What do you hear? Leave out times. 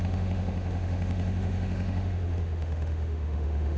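Massey Ferguson 50HX backhoe loader's diesel engine running steadily with a deep low hum as the machine drives forward along a trench, growing slightly louder as it comes close.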